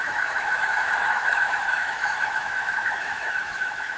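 Stadium crowd cheering a touchdown, a steady noise of many voices with no let-up.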